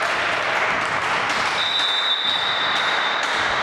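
Clapping and cheering from a small crowd of players and onlookers in a volleyball hall, a steady hiss of noise, with one steady high whistle held for about a second and a half in the middle.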